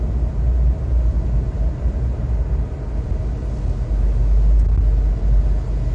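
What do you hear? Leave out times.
A car driving in city traffic, heard from inside the cabin: a steady low rumble of engine and tyres on the road that swells and eases a little with the driving.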